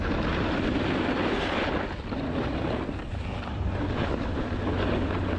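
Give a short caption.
Snowboard sliding and scraping over firm, icy groomed snow, with wind rushing over the microphone.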